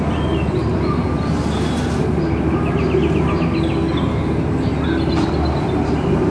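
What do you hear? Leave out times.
Birdsong: several birds chirping and singing.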